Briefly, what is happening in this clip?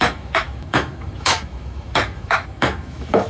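Table tennis rally.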